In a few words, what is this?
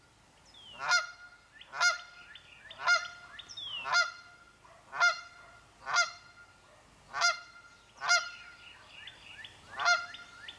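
goose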